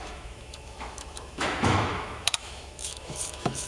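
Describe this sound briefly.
Hand ratchet and socket loosening intake manifold bolts: repeated short runs of ratchet clicking and metal tools clinking, with a low steady hum underneath.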